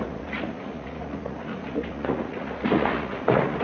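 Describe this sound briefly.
Scattered knocks and footsteps from people moving about a room.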